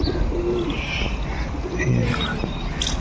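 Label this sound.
pigeon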